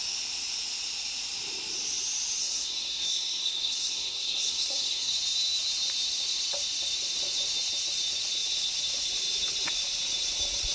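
Steady, high-pitched chorus of insects shrilling without a break in the forest.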